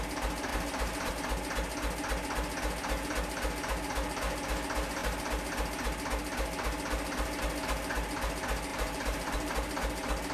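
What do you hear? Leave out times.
Vintage stationary engine running with a steady, rapid firing beat.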